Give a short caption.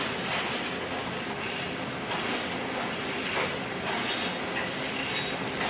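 Concrete block-making plant machinery running with a steady mechanical clatter and a few knocks.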